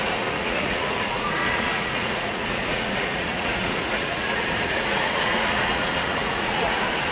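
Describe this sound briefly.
Steady indistinct chatter of many people, no words clear, over a constant background rush.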